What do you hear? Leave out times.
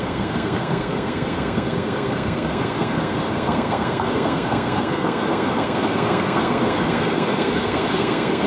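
Freight train wagons rolling past close by.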